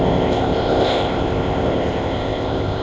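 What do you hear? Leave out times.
Heavy surf breaking and washing over coastal rock ledges: a steady rushing of waves, swelling briefly as bigger sets hit, with wind noise on the microphone.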